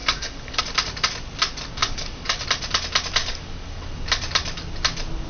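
Typing on a computer keyboard: a run of irregular keystrokes, with a short pause about three and a half seconds in before the typing resumes.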